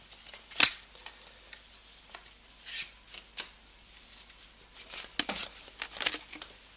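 Metal airgun parts (a pneumatic cylinder, metal tubes and a quick exhaust valve) being handled on a sheet-metal workbench: scattered clinks and knocks, the sharpest about half a second in, with several more close together near the end.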